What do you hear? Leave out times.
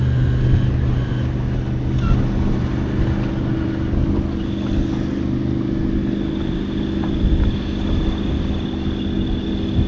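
Electric Minn Kota trolling motor running with a steady low hum.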